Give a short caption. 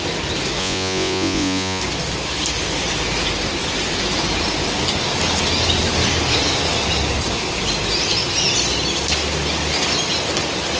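Steady rain falling on garden shrubs and lawn.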